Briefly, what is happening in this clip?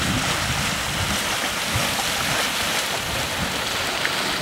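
Steady rushing, churning noise from a steaming grey mud pot, mixed with wind buffeting the microphone.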